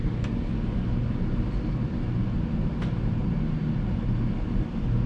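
Steady low rumble of distant road traffic, with two faint clicks, one about half a second in and one about three seconds in.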